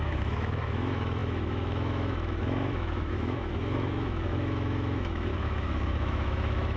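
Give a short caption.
Harley-Davidson Sportster V-twin engine of an SC3 Adventure dual-sport motorcycle running under way at steady low-to-moderate speed, its pitch rising and easing slightly with the throttle.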